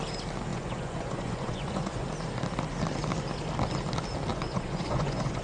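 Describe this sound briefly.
Footsteps crunching on a dirt or gravel path, irregular and continuing throughout.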